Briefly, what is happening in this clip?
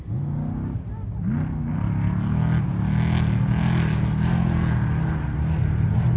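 Desert race trucks passing one after another, engines revving hard with the pitch rising and falling as they power through.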